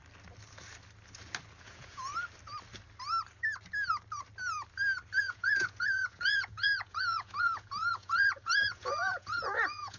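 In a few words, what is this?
puppy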